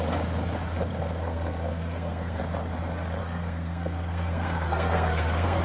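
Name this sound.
skid steer engine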